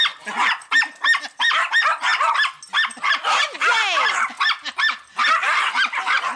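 A pack of small dogs, chihuahuas among them, barking and yipping excitedly during a ball game, in rapid overlapping high-pitched yaps several a second, with a couple of longer falling cries among them.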